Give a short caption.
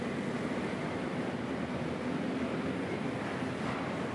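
Steady noise of several racing kart engines running, echoing in an enclosed arena, with spectators talking over it.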